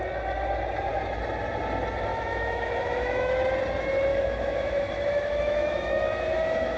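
Inertia starter on a Boeing Stearman PT-17 being hand-cranked: its flywheel whines as it spins up, the pitch rising steadily.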